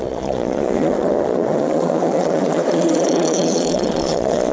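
Water splashing and churning at the surface as a hooked squid is reeled in. The sound swells over the first second and then holds steady.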